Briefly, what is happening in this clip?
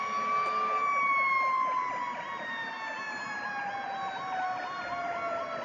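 Fire truck's mechanical siren (Federal Q2B) winding up and coasting down in long, slow rising and falling sweeps as the truck approaches on a call.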